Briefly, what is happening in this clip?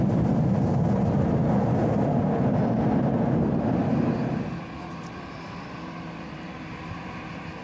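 Airbus A321 jet engines in reverse thrust during the landing rollout.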